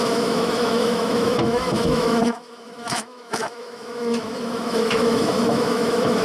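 A colony of bees buzzing in an opened wall cavity: a steady, droning hum with a few sharp knocks. About two seconds in, the hum drops out almost entirely for over a second, broken only by two clicks, then builds back up.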